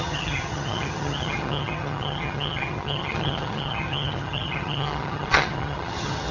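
Repeated short two-note chirping, a high note then a lower one, about three pairs a second for roughly five seconds, over the steady low hum of a stationary train. A single sharp click comes about five and a half seconds in.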